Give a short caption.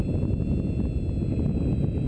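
Wind buffeting the microphone of an action camera flying under a paraglider.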